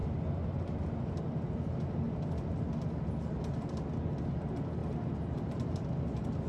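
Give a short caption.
Scania CN94UB Omnicity single-deck bus under way, heard from inside the passenger saloon: a steady diesel engine drone with road noise, and short rattles and clicks from the bus interior throughout.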